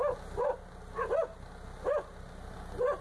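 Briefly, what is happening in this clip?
A dog barking in short bursts.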